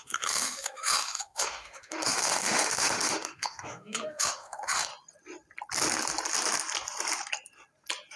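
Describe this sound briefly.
Close-miked crunching and chewing of a crunchy fried snack.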